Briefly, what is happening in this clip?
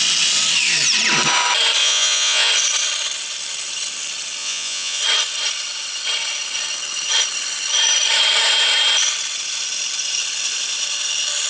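A miter saw blade spinning down with a falling whine.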